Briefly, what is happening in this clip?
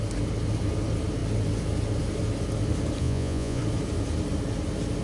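Steady low rumbling hum.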